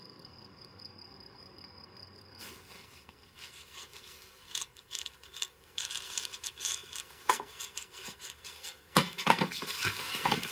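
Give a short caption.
Engraving tool cutting into a woodblock.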